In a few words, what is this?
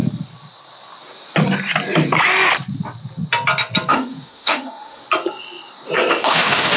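power tool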